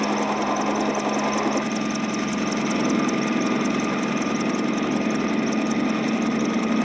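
Helicopter running steadily: a constant engine hum with the even, fast beat of the rotor.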